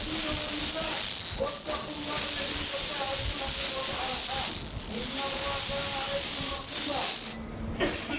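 A man's voice chanting in long, held notes through a microphone and loudspeaker, over a steady high-pitched whine and hiss from the sound system. The sound briefly drops out twice near the end.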